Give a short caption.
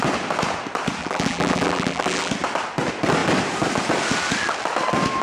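Ground-launched fireworks firing a rapid barrage of sharp shots, bangs and crackles, packed close together almost without pause.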